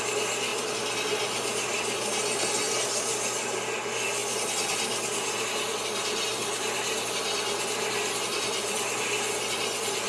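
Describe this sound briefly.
Sunnen cylinder honing machine running, its abrasive stones rasping steadily against the bore of a Yamaha 250 two-stroke cylinder worked on the mandrel, over a steady motor hum.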